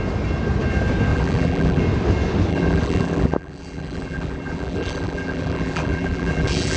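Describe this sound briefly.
Freight train cars rolling past over a road crossing.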